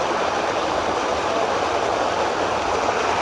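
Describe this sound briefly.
Water rushing and splashing down a water-slide flume as a rider slides along it on his back.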